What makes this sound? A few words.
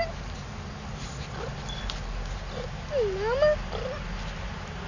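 human voice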